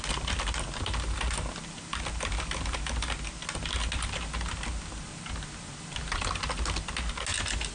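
Typing on a computer keyboard: irregular runs of quick key clicks, thinning out in the middle and picking up again with a burst near the end.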